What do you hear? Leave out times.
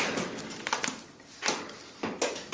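Hollow plastic ball pit balls rustling and clattering, with irregular light knocks and taps, as a capuchin monkey moves among them.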